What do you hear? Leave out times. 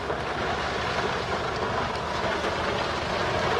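Truck-mounted Bruks 1006 ST wood chipper running on its separate 720 hp engine and chipping forest slash: a loud, steady, dense mechanical din over a low engine drone that swells and eases a little.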